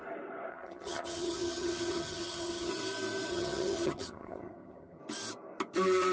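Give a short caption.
Cordless drill boring holes through a plywood wall, the starter holes for cutting an opening. It makes two steady-speed runs.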